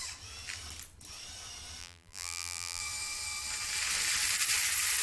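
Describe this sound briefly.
LEGO Technic Control+ electric motors whirring through the plastic gear trains of the Liebherr R 9800 excavator model as it is driven.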